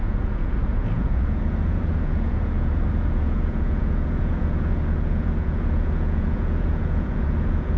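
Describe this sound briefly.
Car driving along a road: steady engine hum and tyre noise.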